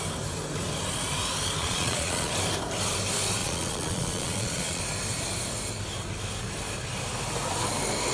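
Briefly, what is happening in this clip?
Radio-controlled drift cars running, their electric motors whining and hard tyres sliding on a smooth stone floor. The sound goes on steadily throughout.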